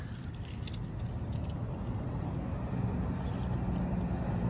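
Steady low engine drone with a faint hum, the hum growing a little stronger about three seconds in.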